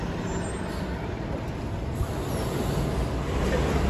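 Hybrid city transit bus running: a steady low rumble that grows louder near the end.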